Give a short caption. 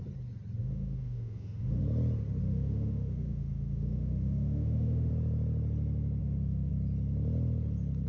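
Nissan Stagea wagon's engine revved over and over.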